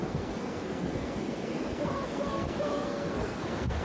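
Ocean surf washing steadily, with wind buffeting the microphone and one sharp thump near the end.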